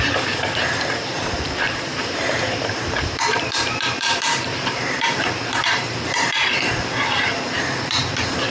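Metal spoon stirring a thick yogurt-and-tandoori-masala marinade in a glass baking dish, with a soft scraping and repeated clinks of the spoon against the glass that grow frequent from about three seconds in.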